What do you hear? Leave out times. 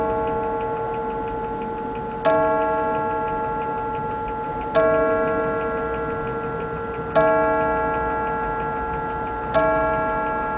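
German HAS striking mantel clock sounding the hour: ten slow strikes, a little unevenly spaced, each ring dying away, with the movement ticking underneath.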